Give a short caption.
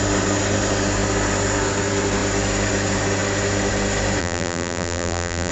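Hotpoint Aqualtis front-loading washing machine spinning fast.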